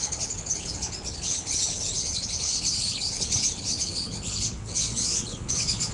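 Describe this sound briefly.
Alexandrine parakeet chicks squawking.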